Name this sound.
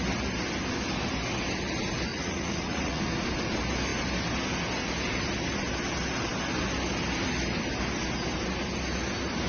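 freight train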